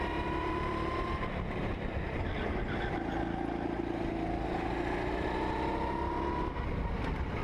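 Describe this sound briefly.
Loud go-kart engine heard close up from a camera mounted on the kart, its pitch rising and falling again and again as the driver accelerates out of corners and lifts off into them, over a rough rumble from the kart.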